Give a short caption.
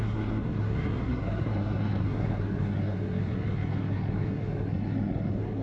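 2015 Indian Roadmaster's Thunder Stroke 111 air-cooled V-twin running steadily while riding at road speed, with road noise.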